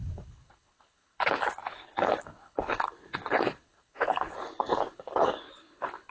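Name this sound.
footsteps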